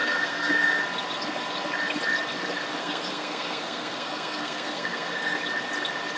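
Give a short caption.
Thermomix food processor running steadily at speed 5, its blade mixing a runny cream-and-vanilla cheesecake batter in the bowl.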